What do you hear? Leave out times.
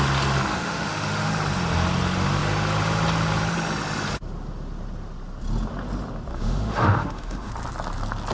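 Daihatsu Hijet mini truck's engine revving up and down repeatedly as the truck, stuck in mud, tries to drive out under its own power.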